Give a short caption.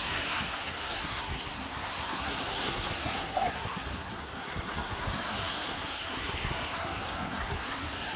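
Sea waves washing and wind buffeting the microphone, with a jet ski's engine running as it circles close by.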